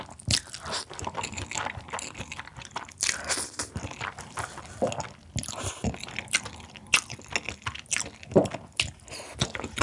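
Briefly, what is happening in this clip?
Close-miked eating of spicy sauced somyeon noodles: slurping, chewing and wet mouth clicks and smacks throughout.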